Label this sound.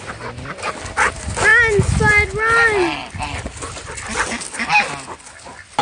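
goose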